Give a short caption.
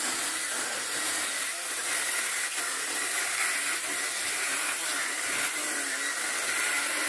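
Worx WG324E 20 V cordless pruning chainsaw running and cutting into a wooden stump.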